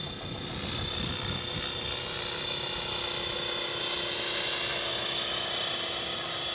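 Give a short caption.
Radio-controlled MD500 scale helicopter in flight.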